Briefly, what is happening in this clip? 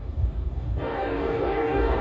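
Norfolk Southern train approaching: a low rumble that grows steadily louder.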